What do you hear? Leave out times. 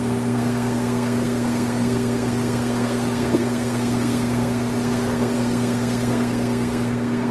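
Steady low hum and hiss of reef aquarium pumps and circulating water.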